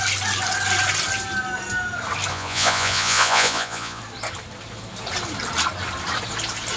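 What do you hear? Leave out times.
Clothes being washed by hand in a basin of soapy water, with irregular splashing and sloshing as garments are lifted, wrung and plunged.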